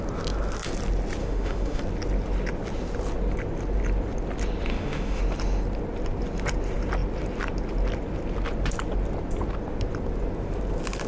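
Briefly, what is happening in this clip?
Close-miked biting and chewing of a toasted sandwich, with crisp crunches and many small, sharp mouth clicks scattered throughout, over a steady low hum.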